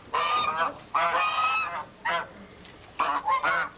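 Two geese honking back and forth, about six short honks with brief pauses between them.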